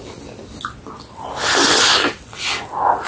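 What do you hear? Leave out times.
A person's short, noisy breaths and sniffs.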